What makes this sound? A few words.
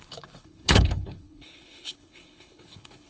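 truck camper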